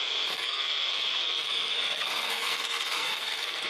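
Electric hand mixer running steadily, its two beaters whipping cream in a glass bowl; a steady motor whir with a high whine.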